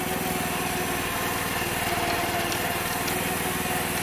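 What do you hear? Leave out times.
Small gas engine repowering a Case 444 garden tractor, running under throttle as the tractor drives.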